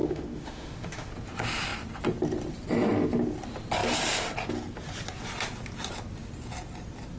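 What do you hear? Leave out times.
Handling noise of an AMD Wraith Stealth stock CPU cooler on a desk: irregular rubs, scrapes and light knocks as it is picked up, turned and set back down.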